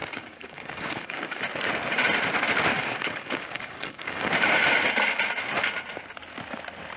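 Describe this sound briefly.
Lump wood charcoal poured from a paper sack into a stainless steel grill pan, the chunks clattering against the metal and each other in several surges.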